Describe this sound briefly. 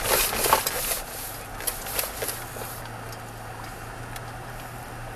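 2016 Toyota Tacoma pickup heard from inside the cab, creeping along a dirt road at walking pace: a steady low engine hum.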